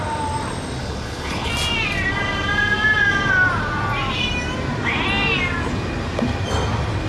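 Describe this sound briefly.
Cats meowing.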